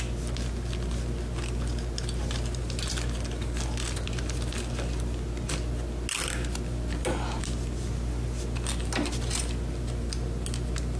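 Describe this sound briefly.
Hands handling and routing wiring: scattered rustles and small clicks.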